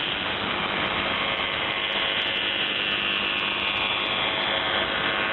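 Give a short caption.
Buzz tone of UVB-76, 'The Buzzer', the Russian military shortwave station on 4625 kHz, received over a shortwave radio: a steady buzz with radio hiss.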